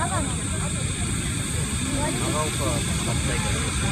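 Indistinct voices of a crowd talking over a steady low rumble. No firework bursts are heard.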